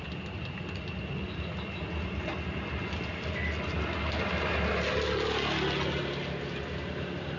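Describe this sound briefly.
A vehicle passes on the wet road.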